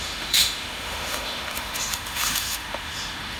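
Two sharp knocks about a second apart as clumps of dirt are dropped onto a plastic toy dump truck's tipper bed, followed by faint rustling of soil.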